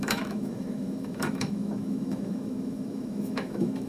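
A few light, sharp metal clicks from a small gear puller being handled as it pulls a stuck cam off a Seeburg 100 jukebox mechanism's camshaft, over a steady low hum.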